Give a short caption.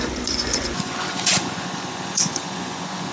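Spline roller tool pressing rubber spline into a window screen frame's channel: scattered light clicks and scrapes at an uneven pace as the mesh is tightened.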